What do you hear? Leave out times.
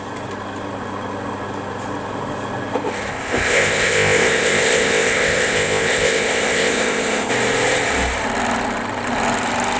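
Electric sewing machine running at speed for free-motion embroidery, the needle stitching through fabric in a hoop.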